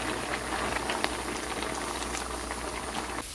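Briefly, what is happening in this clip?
Pot of red kimchi stew at a rolling boil, bubbling and popping densely.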